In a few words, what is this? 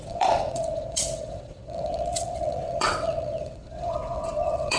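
dove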